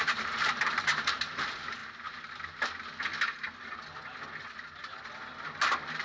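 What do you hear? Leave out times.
Onboard sound of a Suzuki Swift 1600 Group N rally car at speed on a gravel stage. The 1.6-litre four-cylinder engine is running hard under a constant loud rattle and clatter of stones striking the body and underside.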